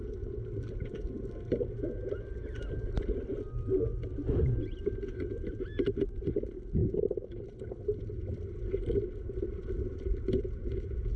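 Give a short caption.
Underwater sound picked up by the camera while diving on a shallow reef: a muffled, steady water rumble with many scattered sharp clicks.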